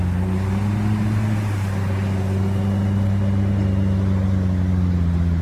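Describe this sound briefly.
Quadski amphibious quad bike's engine running steadily at speed over a rushing hiss.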